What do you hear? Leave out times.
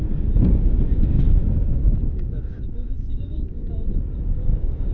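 Wind buffeting the microphone of a pole-mounted action camera during a tandem paraglider flight: a loud, uneven rumble.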